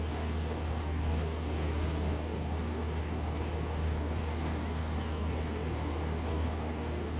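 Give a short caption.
Sawmill band saw running with a loud, steady low drone from its drive, while a large log is fed through it on the carriage.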